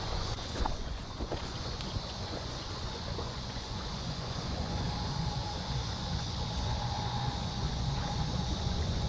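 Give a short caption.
Wind buffeting the microphone in a steady low rumble beside a small twig campfire, with a few sharp crackles from the fire.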